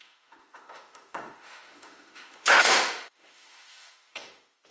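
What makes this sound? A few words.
router table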